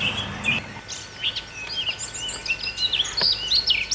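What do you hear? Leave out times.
Birds chirping over a low rumbling background noise.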